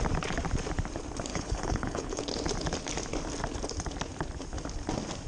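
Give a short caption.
Knobbly mountain-bike tyres crunching and crackling over loose stones and rubble, with the bike rattling over the bumps as it rolls along.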